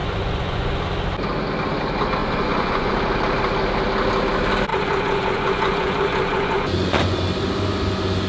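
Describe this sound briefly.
Heavy diesel equipment engines running steadily.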